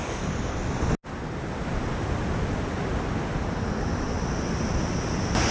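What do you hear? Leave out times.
Rushing whitewater of river rapids in high spring flow, a steady loud wash of water noise.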